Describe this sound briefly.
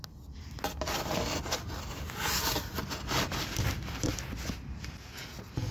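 Irregular scraping and rustling handling sounds, with a few sharp clicks and knocks.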